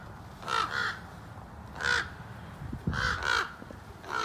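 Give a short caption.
Crows cawing.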